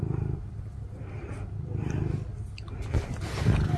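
A ginger-and-white domestic cat purring faintly while being stroked, a low pulsing purr that comes and goes in stretches about two seconds apart, a sign of a content cat. Near the end there is soft rustling and a few clicks.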